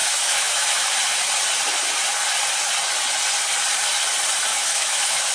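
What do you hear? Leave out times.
Hot oil sizzling steadily in a kadai as food fries, an even hiss.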